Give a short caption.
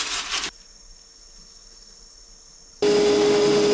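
Wet concrete tipped and scraped out of a plastic bucket into a rebar form, in a run of irregular slides, scrapes and knocks.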